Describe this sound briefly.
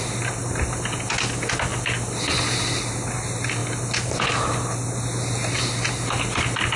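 Typing on a computer keyboard: irregular runs of keystrokes with short pauses between them, over a faint steady hum.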